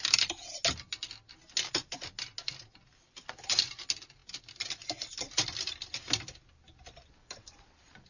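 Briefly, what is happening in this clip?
Clothes hangers in a closet being handled, clicking and rattling against each other and the rail in irregular clusters of sharp clacks, with short pauses between clusters.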